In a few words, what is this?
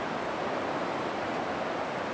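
floodwater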